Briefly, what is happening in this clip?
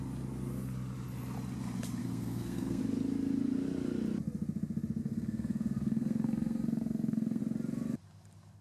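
Off-road 4x4's engine running under varying throttle.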